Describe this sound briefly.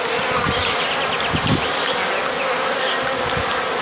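Honeybees buzzing around the entrance of a wooden beehive: a steady hum of many bees.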